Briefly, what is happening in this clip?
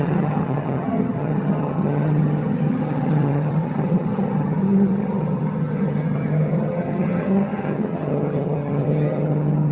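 Several 1600cc-class autocross cars racing on a dirt track, their engines revving up and down as they pass and slide through the bend. The pitch of the engines rises and falls again and again, with several engines heard at once.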